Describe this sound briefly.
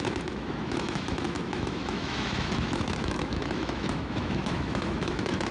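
Aerial fireworks display: a continual barrage of shells launching and bursting, with dense crackling and sharp bangs over a steady rolling rumble.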